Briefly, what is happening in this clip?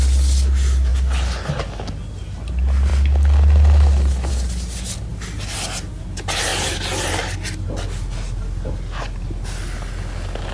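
Hands crushing and crumbling a clump of dry chalky powder and rubbing it between the fingers.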